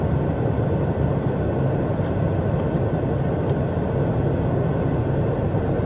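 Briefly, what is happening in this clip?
Steady in-flight cockpit noise of an Eclipse 500 very light jet: the constant hum of its twin Pratt & Whitney PW610F turbofans blended with the rush of air, with a faint steady high tone over it.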